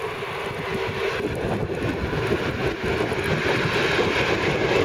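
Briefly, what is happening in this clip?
DB class 218 diesel-hydraulic locomotive hauling double-deck coaches as it approaches and passes.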